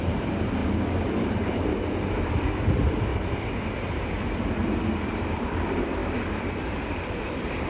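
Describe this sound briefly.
Boeing 737-400 CFM56 turbofan engines spooling up.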